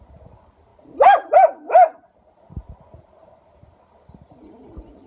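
An animal gives three short, high barks in quick succession, about a third of a second apart, each rising then falling in pitch. A few faint clicks follow.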